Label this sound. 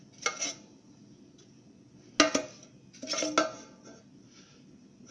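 pot and tin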